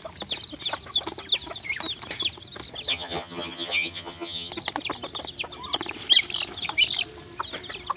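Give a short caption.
A mixed flock of chickens and ducks feeding at a tray: clucking and many short high-pitched calls, over constant quick ticks and clicks of bills pecking at the food.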